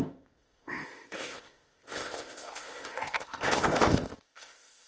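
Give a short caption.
Cycling parts, boxes and plastic-wrapped bits being handled on a tabletop: several light knocks and thunks.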